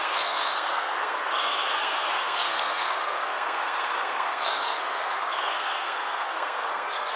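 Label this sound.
birds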